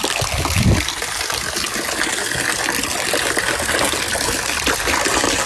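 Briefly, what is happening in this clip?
Water gushing steadily and churning in a galvanized metal stock tank.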